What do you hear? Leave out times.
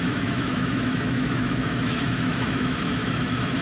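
Kitchen range hood exhaust fan running with a steady hum, over a lidded wok frying on a gas burner.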